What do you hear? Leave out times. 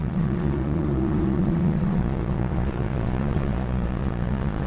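Wind rushing over the microphone of a camera riding along on a bicycle, a steady low rumble.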